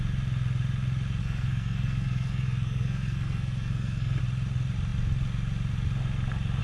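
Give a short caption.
Can-Am Spyder F3-S's Rotax 1330 inline three-cylinder engine idling steadily.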